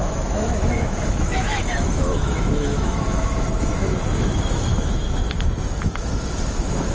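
Steady low rumble of outdoor traffic with wind on the microphone, and people talking faintly in the background; a few short clicks about five to six seconds in.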